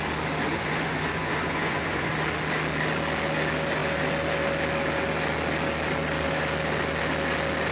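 Indian Railways WDM-class ALCO diesel locomotive engine running steadily at idle. About three seconds in, a thin steady whine joins it.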